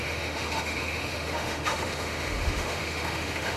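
Truck-mounted drilling rig's engine running with a steady low drone and a constant noisy hiss over it.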